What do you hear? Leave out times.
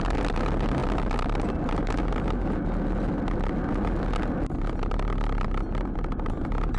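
Loud, steady wind rush over the microphone of a camera on a moving bicycle, with a constant low rumble from riding along the road.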